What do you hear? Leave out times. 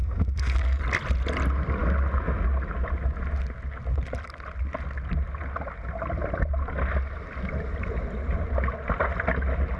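Water rushing and splashing against the hull of a surfski paddled through breaking surf, heard from a camera on its bow, with a steady low wind rumble on the microphone and sharp splashes throughout.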